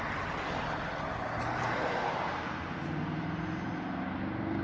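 Motor vehicle on the road: a hiss of tyre and road noise, with a steady engine hum coming in about halfway through.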